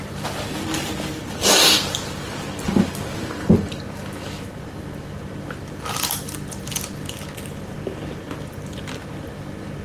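Crunching bites into crispy battered fried shrimp and chewing, with the loudest crunch about one and a half seconds in and another about five and a half seconds in, plus a few small knocks in between.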